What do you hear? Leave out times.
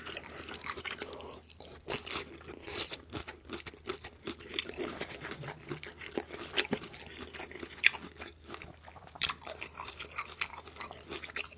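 Close-miked chewing and wet mouth sounds of eating gravy-covered egg noodles and green beans, mixed with clicks and scrapes of a metal fork on the wooden board.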